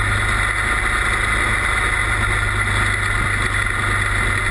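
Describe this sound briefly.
Quarter midget race car's small engine running steadily at lapping speed, heard from a camera mounted on the car, with little change in pitch or loudness.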